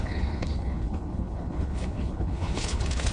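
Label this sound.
paper wrapper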